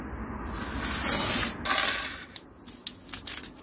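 A hiss lasting about a second, then several light clicks: small steel ball bearings and a packet being set down on a hard work surface.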